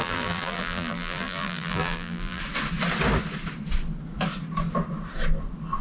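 A thin plastic bag rustling and crinkling as it is pulled off a Keurig coffee maker, followed by scattered light clicks and knocks as the machine's plastic parts are handled.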